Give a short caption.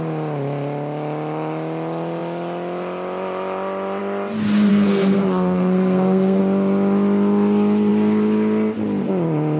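Renault Clio Sport rally car's four-cylinder petrol engine revving hard as it drives the stage, its pitch climbing and falling again and again with gear changes.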